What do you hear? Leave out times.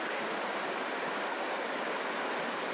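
Shallow river flowing over stones and around a line of stepping stones: a steady, even rushing of water.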